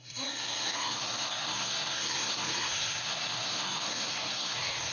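Tomato sauce hitting a hot frying pan of fried chicken and coconut oil, sizzling. The sizzle starts sharply about a third of a second in, then holds loud and steady.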